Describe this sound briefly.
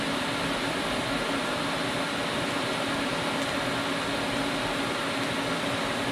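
TIG welding arc running steadily as a butt weld is laid with hand-fed filler rod, a continuous even hiss. The weld is run a little cold, on low heat.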